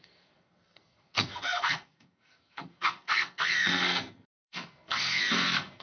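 Cordless drill driving screws into wooden framing boards: one short run about a second in, a few quick blips, then two longer runs, the motor's whine rising in pitch as it spins up.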